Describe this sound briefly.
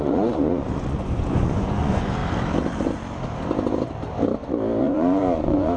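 Beta RR 300 two-stroke enduro motorcycle engine revving hard up and down as it is ridden through the gears over a dirt track. It is heard from the rider's helmet, with wind and rumble on the microphone.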